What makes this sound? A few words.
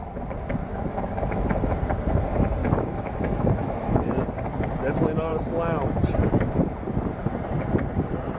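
wind noise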